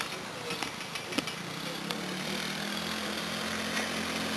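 Small 10 hp go-kart engine running steadily, coming in about two seconds in and growing louder as the kart drives closer.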